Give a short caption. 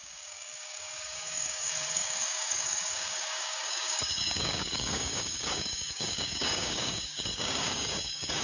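Angle grinder with a diamond disc running continuously as it cuts a deep groove into stone.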